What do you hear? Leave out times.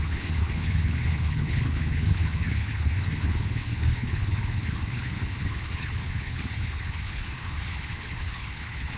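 Water cascading over a low wall of stacked stones and splashing into a foaming pool.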